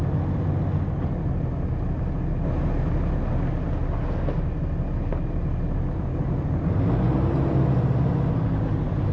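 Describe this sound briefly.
Dodge Ram 3500 pickup's engine running as the truck drives along a dirt road.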